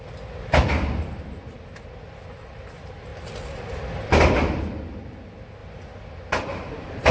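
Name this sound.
handgun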